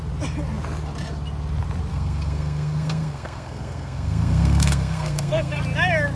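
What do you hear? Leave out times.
Jeep Wrangler JK engine running at crawling speed, swelling and easing as the Jeep works over rocks and a culvert pipe.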